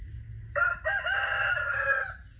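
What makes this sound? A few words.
rooster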